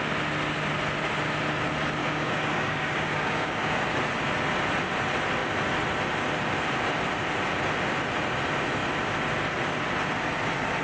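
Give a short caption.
An engine running steadily and loudly with a constant low hum, unchanging in speed.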